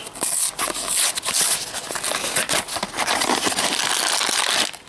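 Small cardboard blind box being pried and torn open by hand: a continuous run of rough crackling and scraping from the card flaps, stopping just before the end.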